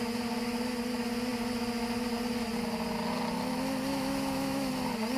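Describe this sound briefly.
Quadcopter motors and propellers buzzing steadily in flight.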